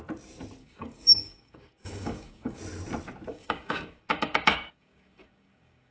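Wooden boards sliding and rubbing on a wooden drill press table, with a short high squeak about a second in. A quick run of sharp wooden knocks follows near the end as the pieces are shifted and set down.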